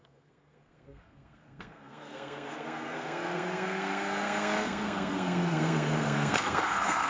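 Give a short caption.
Rally car engines at full throttle on a tight mountain bend, several passes cut together. One car pulls away, the sound breaks off suddenly, and another car builds up from far off with a few sharp cracks.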